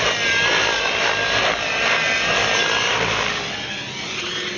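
Radio-controlled model helicopter flying aerobatics: its engine and rotor whine rise and fall in pitch as it manoeuvres. The whine fades about three and a half seconds in as the helicopter moves away.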